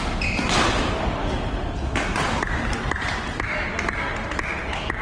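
Badminton rackets striking a shuttlecock in a sports hall: one sharp hit at the start, then a run of crisp hits about twice a second from a little past two seconds in, with voices in the background.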